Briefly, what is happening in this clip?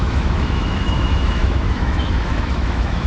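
Steady rush of river water after rain, with wind buffeting the microphone as a low rumble.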